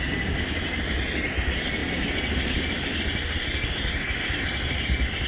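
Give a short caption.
HO-scale Broadway Limited Baldwin Centipede model locomotive and its train running around the track, heard from a camera riding on the train: a steady rolling rumble of wheels on rail, with a high whine that slowly wavers in pitch.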